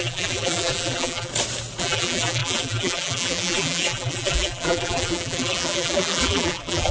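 Crinkling and rustling of packaging being handled, in irregular bursts, the loudest about three seconds in, with a dull low bump near the end.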